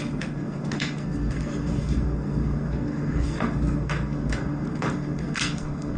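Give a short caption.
Short plastic clicks and taps from handling the parts of an opened smartphone: about a dozen small clicks.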